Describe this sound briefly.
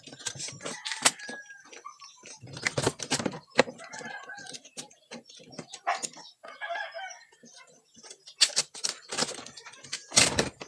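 Chickens clucking and a rooster crowing, amid irregular clicks and knocks from hands working inside a washing machine's underside.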